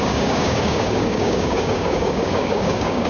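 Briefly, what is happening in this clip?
Freight train wagons rolling close past: a steady, loud rumble with a continuous clatter of wheels on the track.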